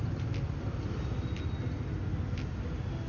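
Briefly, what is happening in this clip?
Dense rush-hour street traffic heard from a moving motorbike: a steady low rumble of motorbike, car and bus engines.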